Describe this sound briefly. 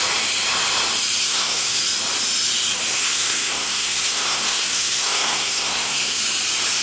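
Airbrush spraying paint: a steady hiss of compressed air through the nozzle, with the air pressure turned up a little.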